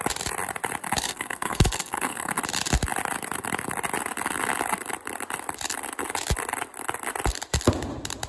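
Ground fountain firework spraying sparks with a dense, steady crackle, broken by several short, dull thumps.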